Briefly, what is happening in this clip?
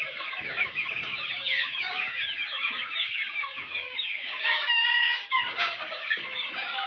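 A large flock of young desi chickens clucking and chattering continuously.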